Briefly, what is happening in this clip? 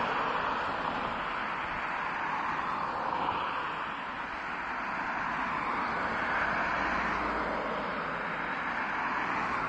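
A line of cars drives past one after another, their tyre and engine noise swelling and easing as each one goes by. The cars are race-convoy team cars carrying bicycles on roof racks, and police cars.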